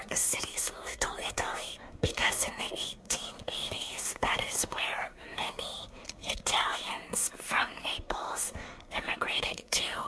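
A person whispering continuously, close to the microphone.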